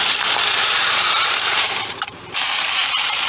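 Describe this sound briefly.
Small model locomotive running along metal garden-railway track, with a steady whirring rattle from its mechanism and wheels on the rails.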